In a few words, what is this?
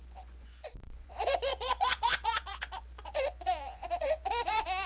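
laughter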